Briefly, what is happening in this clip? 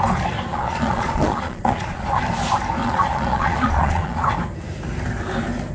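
Plastic spoon stirring sugar and water in a nonstick frying pan, scraping the pan bottom and swishing the liquid.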